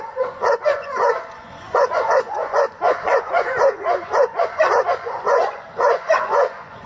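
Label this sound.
dog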